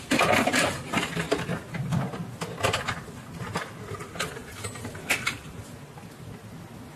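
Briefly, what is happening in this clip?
Clicks and light rattles of a circuit board and its wire connectors being handled and pressed into place in a plastic blender base.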